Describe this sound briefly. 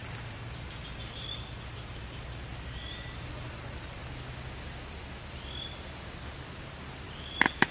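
Steady high-pitched drone of insects.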